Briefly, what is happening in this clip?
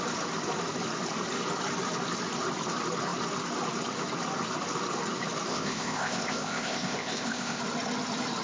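Water steadily trickling and splashing into a fish tank.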